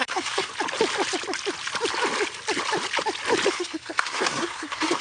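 Hands scooping and flinging water out of a shallow staked fish-trap enclosure in a river: continuous splashing and sloshing, a fast run of short watery plops several a second.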